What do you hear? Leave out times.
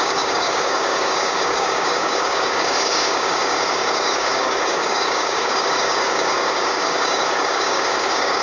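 Steady mechanical hum with a few short, sharp metallic clanks as the crew works the M777 howitzer.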